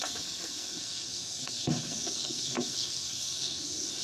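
Clicks and knocks from a travel trailer's entry door latch and door being worked, with a heavier thump about one and a half seconds in, as someone steps up into the trailer.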